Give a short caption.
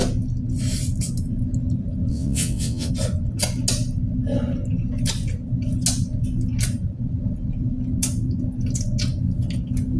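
Close-up eating sounds: a metal spoon clicking and scraping in a plastic rice container, fingers picking apart a vinegar-stewed tuna head, and chewing.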